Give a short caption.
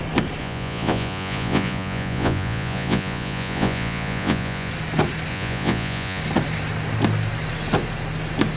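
Steady hum of a car's idling engine heard from inside the cabin under the hiss of heavy rain.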